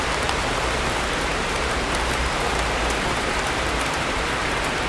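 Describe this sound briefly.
Steady rain.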